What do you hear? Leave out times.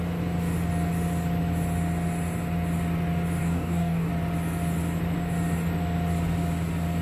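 Front-loader tractor's engine running steadily as it drives, heard from inside the cab: an even low drone with a faint steady whine above it.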